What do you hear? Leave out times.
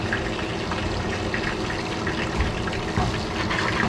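Milkfish frying in oil under the glass lid of a skillet: a steady sizzle that turns louder and brighter.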